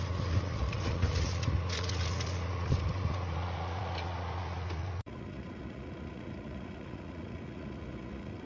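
Fan-forced oven running with a steady low hum, with a few light clicks and scrapes of a baking tin being handled on the wire oven rack. About halfway through, the hum drops to a softer, steady whir.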